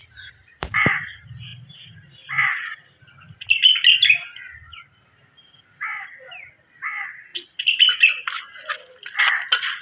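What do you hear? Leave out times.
Birds calling and chirping.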